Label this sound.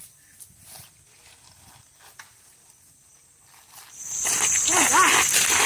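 voices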